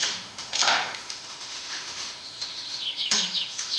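Hand-work handling sounds: a knife cutting masking tape and willow rods rustling and knocking as they are bent on a coracle frame, a run of short scrapes and clicks, the loudest about a second in.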